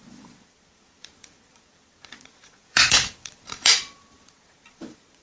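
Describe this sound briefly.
Black desk stapler being squeezed shut through a folded strip of fur fabric, driving staples.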